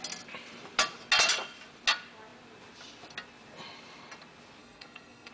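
Hard clicks and clacks of metal parts being handled and set on a Toko 4750 offset press's sheet feeder, its side guides and rods. A sharp click about a second in, a quick cluster just after, another near two seconds, then fainter taps; the press itself is not running.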